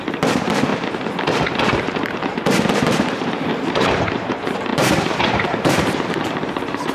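Aerial firework shells bursting one after another, about one bang a second, over a steady din of smaller reports.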